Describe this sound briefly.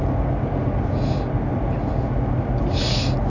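Steady low rumble of a car heard from inside its cabin.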